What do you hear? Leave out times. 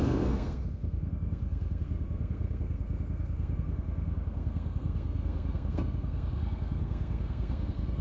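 Argo amphibious ATV engine running steadily while the machine is driven over a rough, muddy trail.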